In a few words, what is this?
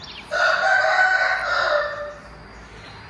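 rooster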